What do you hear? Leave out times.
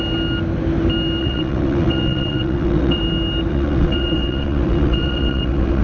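Heavy diesel road-construction machinery running.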